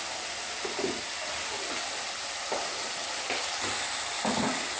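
Chopped tomatoes, green chillies and capsicum frying in a kadai on a gas stove: a steady sizzle, with a few faint clicks.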